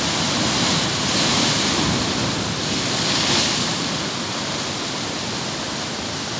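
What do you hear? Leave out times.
Sea waves breaking and washing over shore rocks: a steady rush of surf.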